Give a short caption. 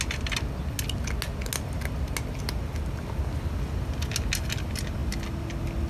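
Cat chewing dry kibble from a clear plastic dish.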